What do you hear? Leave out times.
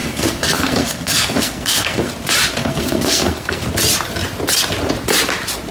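Irregular rustling and scuffing of a fabric shopping bag on a wheeled trolley as it is handled and pulled along, with footsteps.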